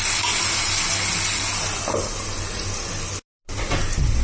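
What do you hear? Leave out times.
Sliced bananas sizzling in hot ghee in a frying pan, a steady hiss with a few light knocks.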